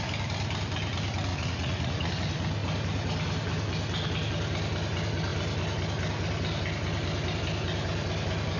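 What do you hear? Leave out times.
Harley-Davidson Night Train's air-cooled V-twin idling steadily.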